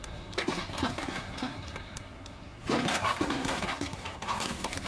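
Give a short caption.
A rooster making soft, short calls among scattered knocks and clatter.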